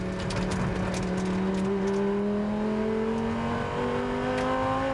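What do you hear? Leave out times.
Onboard sound of a Lamborghini Gallardo Super Trofeo race car's V10 engine at racing speed. Its pitch climbs under acceleration and steps down sharply at gear changes.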